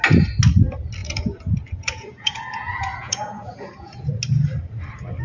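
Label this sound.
engine crankshaft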